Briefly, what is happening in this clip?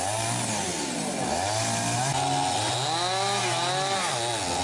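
Petrol chainsaws cutting fallen tree trunks and branches. The engines rev up and drop back again and again as the saws bite and ease off.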